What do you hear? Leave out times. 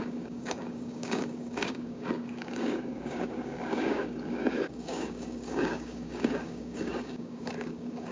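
Biting into and chewing chunks of cornstarch close to the microphone.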